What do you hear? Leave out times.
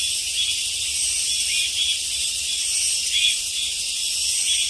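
A dense chorus of summer insects: continuous high-pitched shrilling in several layered pitches, with a fine, fast pulsing.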